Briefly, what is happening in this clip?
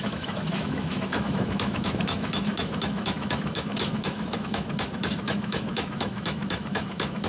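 Mechanical power hammer forging a red-hot steel pickaxe head: rapid, evenly spaced blows over the steady hum of the hammer's motor.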